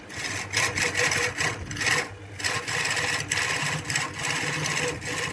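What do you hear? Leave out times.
Wood lathe running with a steady motor hum while a hand-held turning chisel scrapes and cuts a spinning laminated wood blank. The sound drops out abruptly for a moment several times.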